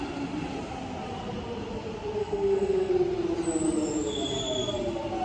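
London Underground train running into a platform behind platform screen doors, its motor whine falling steadily in pitch as it slows, over a continuous rumble. A brief high squeal comes in a little past halfway.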